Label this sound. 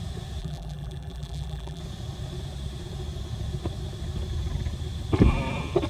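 ambient noise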